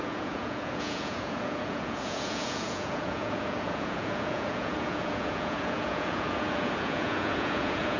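Indian Railways WAG-7 electric locomotive moving off and passing close by, running with a steady hum that grows slightly louder. Two short hisses cut in about a second and two seconds in.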